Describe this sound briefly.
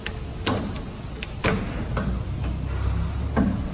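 Bridgeport Romi Tormax engine lathe's headstock speed-change lever being shifted through its positions, giving a string of irregular clicks and clunks as it drops into its detents.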